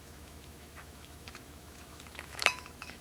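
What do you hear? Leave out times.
Cooked lobster shell being cracked and pulled apart by hand: irregular crunches, snaps and crackles of breaking shell.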